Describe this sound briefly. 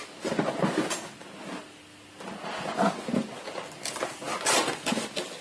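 Handling noises: crinkling packaging and irregular light knocks and clatter of hard plastic parts.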